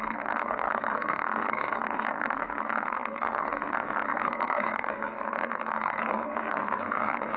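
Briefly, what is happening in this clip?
Riding noise of a fixed-gear bicycle, heard from a camera mounted on the handlebars: tyres rolling over pavement with many small knocks and rattles.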